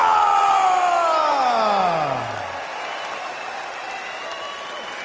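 Ring announcer's drawn-out call of the winner's name: the held note breaks off, then a long final note slides down in pitch over about two and a half seconds. A crowd cheers in an arena underneath and carries on more quietly after the call ends.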